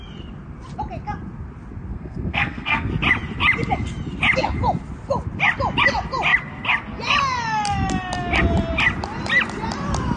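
A small dog barking excitedly in quick, high-pitched yips for several seconds while running a line of jumps, then one long call that falls in pitch.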